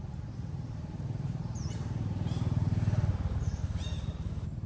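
A motor vehicle's engine running steadily, growing louder toward the middle and then easing off. A few short, high bird chirps sound over it.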